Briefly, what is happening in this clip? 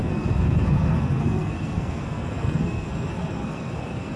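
Distant thunder rumbling low and long.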